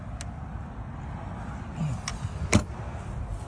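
Motorhome generator compartment door being shut: a light click about half a second in, then a sharp latching knock as the door closes about two and a half seconds in.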